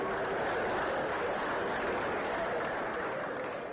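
Live audience applauding and laughing: a dense, steady wash of clapping and crowd voices that eases slightly near the end.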